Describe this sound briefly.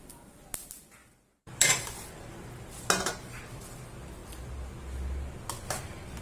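Mustard seeds popping in hot oil in a steel kadai.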